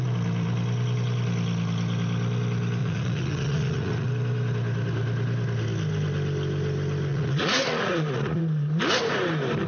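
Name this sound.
car engine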